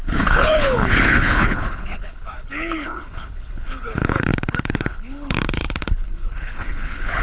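Men's voices calling out and exclaiming without clear words. About four and five seconds in come two short bursts of rapid clicking noise.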